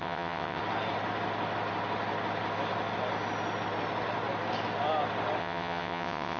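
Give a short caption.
Fire engine idling with a steady, even hum.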